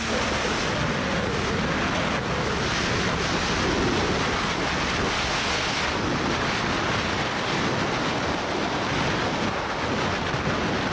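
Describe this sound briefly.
Heavy, steady wind rush buffeting the microphone in an open-cockpit Ariel Atom at speed, with the car's engine faint underneath.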